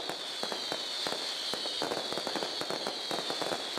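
Daytime fireworks going off overhead: a rapid, irregular string of firecracker bangs and crackles over a high whistle that slides slowly down in pitch.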